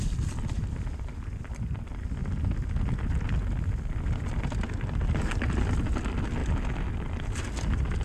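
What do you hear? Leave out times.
Mountain bike descending a muddy forest trail: a steady rumble of wind buffeting the camera microphone and tyres rolling over dirt and roots, with a few sharp knocks and rattles from the bike over bumps.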